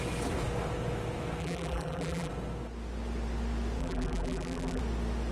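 The sliding doors of a Senboku Rapid Railway 7020-series commuter car shut with a knock about half a second in, with a second knock about two seconds in, over rumbling train noise. About three seconds in the sound changes suddenly to the steady low hum inside a stationary Senboku 7000-series car standing with its doors open.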